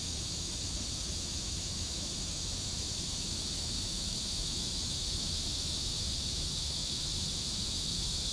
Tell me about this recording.
Streams and cicadas sound, in the park, Traffic sound